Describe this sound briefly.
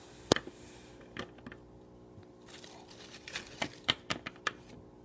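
Handling noise of fingers moving plastic toy figures and artificial leaves close to the microphone: scattered small clicks and rustles.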